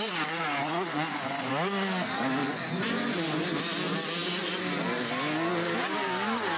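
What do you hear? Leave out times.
Several motocross bikes racing, their engines revving up and down with throttle and gear changes.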